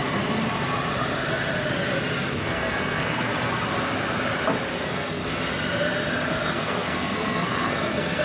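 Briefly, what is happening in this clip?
Haas Mini Mill CNC table traversing under its axis servo drive, a machine whine whose pitch rises and falls as the axis speeds up and slows down, over a steady high tone.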